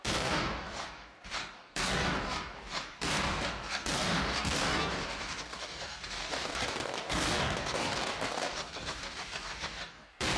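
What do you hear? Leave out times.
Aerial fireworks firing in quick succession.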